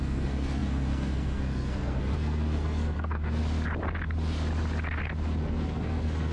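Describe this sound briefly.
Small inflatable boat's outboard motor running steadily under way.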